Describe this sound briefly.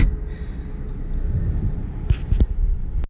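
Infiniti sedan heard from inside the cabin: the engine idles steadily with a few small clicks and knocks.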